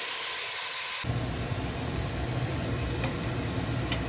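Diced onion, carrot and celery sizzling in melted ghee in a large stainless steel pot: a steady frying hiss. About a second in it suddenly turns duller, with a low rumble underneath and a few faint ticks.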